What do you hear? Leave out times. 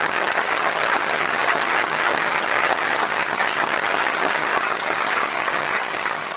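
Large audience applauding.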